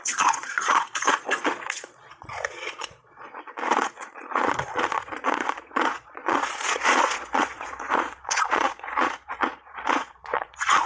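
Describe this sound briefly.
Shaved ice coated in matcha powder being bitten and chewed right at the microphone: a dense, rapid crunching crackle, broken by a couple of short pauses between mouthfuls.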